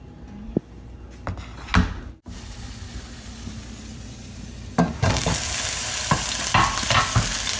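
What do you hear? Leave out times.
Sliced white onion sizzling in hot oil in a nonstick frying pan, with short clacks of stirring.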